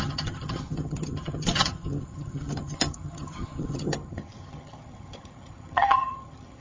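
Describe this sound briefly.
Hands handling fibre-optic drop cables and plastic connectors inside a fibre distribution cabinet.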